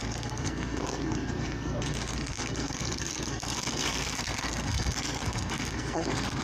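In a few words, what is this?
plastic bag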